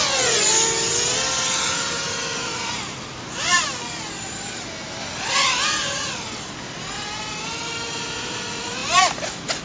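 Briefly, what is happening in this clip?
Micro FPV quadcopter's brushless motors (DYS 1104 4000kv spinning Gemfan 3025 props) whining in flight, the pitch sliding up and down with throttle.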